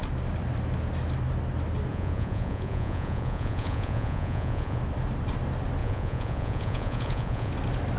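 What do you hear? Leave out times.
Steady low rumble of wind and road noise from riding through city streets, with a few faint clicks.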